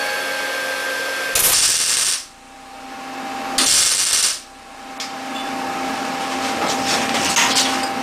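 Welding arc on sheet-metal body panels: two short bursts of crackling arc noise, each under a second and about two seconds apart, as the new kick panel and door pillar patch are tack-welded in.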